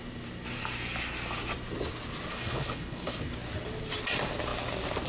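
Paper pages of a coloring book being turned and slid by hand: a soft papery rustle, with a few sharper handling ticks near the end.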